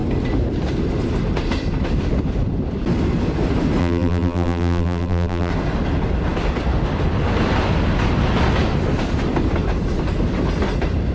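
Passenger train in motion: a steady, loud rumble of wheels on the track with a clickety-clack of the rails.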